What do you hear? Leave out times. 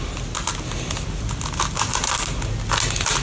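Plastic twisty puzzle being turned fast by hand.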